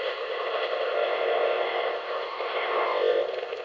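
Hiss from a Yaesu transceiver's speaker, tuned to the ARISSat-1 satellite's 2 m FM downlink. The satellite signal has faded into the receiver noise, with only faint steady tones left under the hiss.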